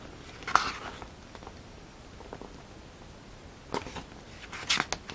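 Pages of a glossy album photo book being turned by hand: a few faint paper rustles and flicks, about half a second in and again around three and a half to four and a half seconds in.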